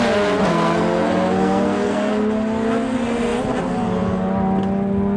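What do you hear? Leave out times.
Two compact import drag cars, one a Honda Civic hatchback, revving their engines up and down at the line.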